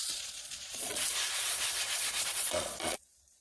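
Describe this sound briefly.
Stuffed eggplant slices sizzling as they fry in oil in a wok, with a few sharp knocks of a utensil against the pan as the pieces are turned.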